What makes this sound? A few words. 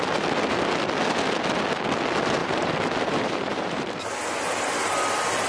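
wind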